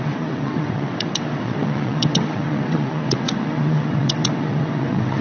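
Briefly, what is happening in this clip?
Computer mouse clicking.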